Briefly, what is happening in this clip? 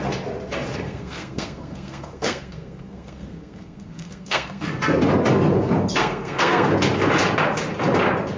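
A stiff sheet being handled, pressed and slid against the rusted sheet-steel rear wheel arch of a VW Beetle body: scraping, rustling and small knocks in irregular spells.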